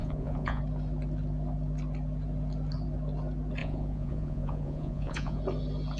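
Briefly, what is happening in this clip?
Close-miked mouth sounds of a person eating spicy noodles with a fork: faint chewing and small wet clicks.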